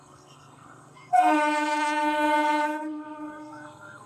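EMU local train's horn sounding one long, steady blast that starts suddenly about a second in, holds for about a second and a half, then fades away.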